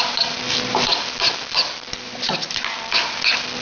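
Metal spoon stirring a thick yogurt and spice mixture in a glass bowl, clinking against the glass about a dozen times at an uneven pace.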